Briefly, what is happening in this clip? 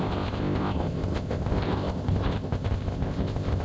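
Heavy wind buffeting on a GoPro's microphone mounted on a windsurf boom, with water rushing past the board as it planes at about 55 km/h.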